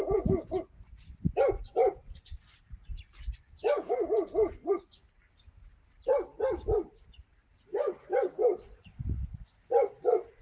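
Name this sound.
dog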